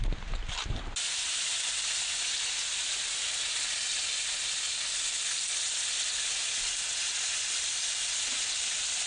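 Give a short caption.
Bacon sizzling in a cast iron skillet on a small wood-burning camp stove.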